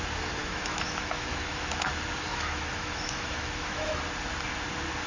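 A handful of isolated computer mouse clicks, a second or more apart, over a faint steady hum.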